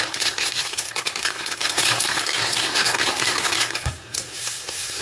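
Green plastic MRE flameless-ration-heater bag crinkling as it is folded closed by hand: a dense run of quick crackles that thins out about four seconds in.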